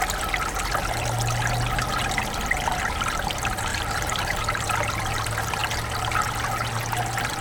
Hoellegrundsbach near Bonaforth, Deutschland - 140809HoellegrundsbachMitte
placing the microphone on a stone in the stream, which doesn't has much water because of summer. Rode NT4 and Fostex FR2
Hann. Münden, Germany, August 2014